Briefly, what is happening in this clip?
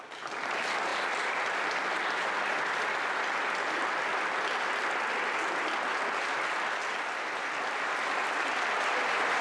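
Audience applauding.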